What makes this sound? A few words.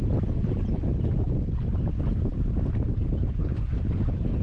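wind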